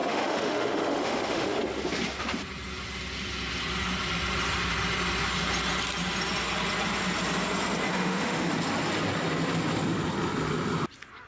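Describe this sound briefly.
Class 383 Siemens Vectron electric locomotive hauling a passenger and car-carrier train past at speed, with wheels clattering over the rails and some wheel squeal.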